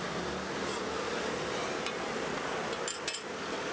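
Egg crepe sizzling on a hot flat-top griddle, with a few sharp metal clacks of tongs and spatula against the steel plate, two of them close together about two and a half seconds in.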